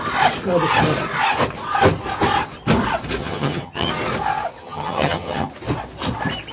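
Scraping, rubbing and knocking of a wooden board being handled against a wooden, wire-mesh quail cage. A few short high chirps from the quail, about halfway through and near the end.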